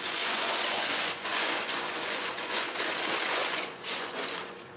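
Large sheets of paper rustling and crinkling as they are handled and pulled off a pane of glass, in several uneven surges that die down near the end.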